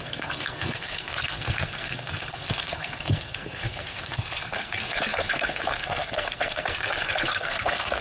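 A bundle of bamboo skewers repeatedly jabbed into the skin of boiled pork belly, pricking it so it crisps when fried: a string of small wet clicks and taps, sparse at first and quick and dense in the second half, with one heavier knock about midway.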